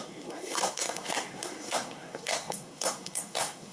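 Pink butter slime squished and pressed under the fingertips, giving a string of sharp, irregular clicks and pops, about a dozen over a few seconds.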